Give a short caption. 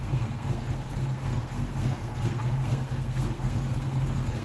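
Fox-body Mustang engine idling while its ignition timing is being retarded for nitrous, with the engine unhappy at that much retard.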